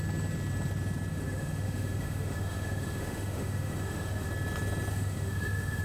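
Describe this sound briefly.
Helicopter turbine and rotor heard from inside the cabin during the descent and landing.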